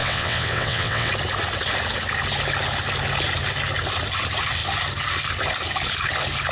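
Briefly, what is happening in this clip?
Garden hose jet pouring steadily into a shallow plastic pool of water, with irregular small splashes as a dog bites and laps at the stream.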